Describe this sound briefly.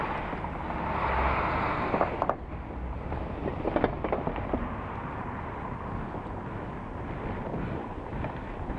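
City street traffic passing a moving bicycle: motor-vehicle engines and tyre noise.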